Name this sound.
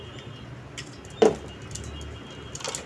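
wire handling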